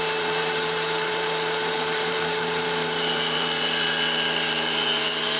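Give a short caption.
Electric tile saw running steadily as its blade grinds through a small piece of petrified wood held against it by hand.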